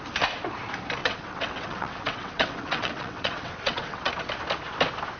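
Irregular sharp clicks from a push-button desk telephone as its buttons and cradle switch are pressed over and over, a few clicks a second at most: the phone line is dead.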